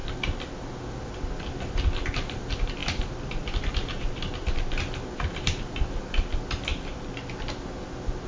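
Typing on a computer keyboard: a quick, irregular run of keystroke clicks as a long command is keyed in.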